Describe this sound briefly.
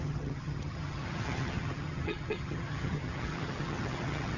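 Heavy wind buffeting the microphone.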